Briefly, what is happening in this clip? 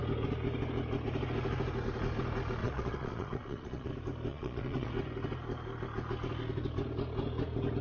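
Snowmobile engine running steadily at idle.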